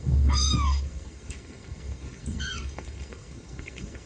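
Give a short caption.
Kittens mewing.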